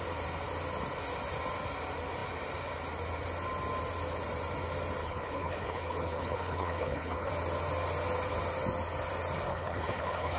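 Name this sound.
bulldozer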